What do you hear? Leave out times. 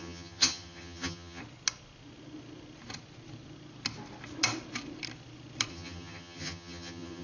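Lock pick working the pins of an ERA six-pin euro cylinder.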